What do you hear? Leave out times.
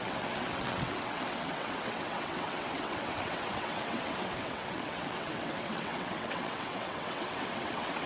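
Swollen, flooded stream rushing fast after heavy rain: a steady, even rush of water.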